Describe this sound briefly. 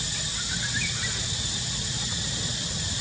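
Outdoor ambience: a steady high-pitched insect drone over low rumble.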